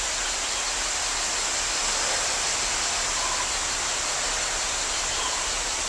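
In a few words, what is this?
river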